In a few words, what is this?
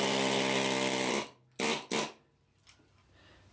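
air chisel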